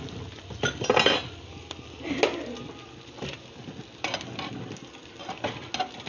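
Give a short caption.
Egg and bread frying in butter in a nonstick pan, sizzling steadily, with frequent short scrapes and taps of a slotted spatula against the pan.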